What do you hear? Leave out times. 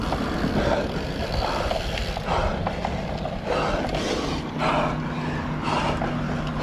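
A cyclocross bike ridden over rough, bumpy ground, rattling and knocking with many short clatters over a steady rushing noise.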